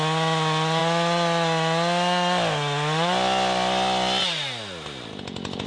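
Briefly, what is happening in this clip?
Two-stroke chainsaw running at full throttle as it cuts through a tree trunk.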